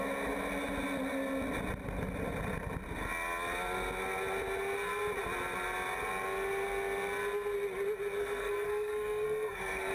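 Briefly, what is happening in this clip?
F1000 formula car's 1000 cc motorcycle engine running at high revs on the track, heard onboard, shifting up through the gears.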